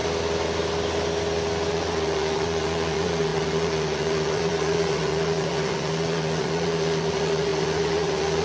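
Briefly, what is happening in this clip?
Steady aircraft engine drone heard from inside the cabin during a scenic flight.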